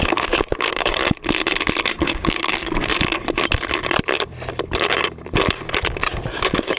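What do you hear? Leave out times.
Dog-mounted GoPro jostled as the dog runs: loud rustling and scraping against the camera.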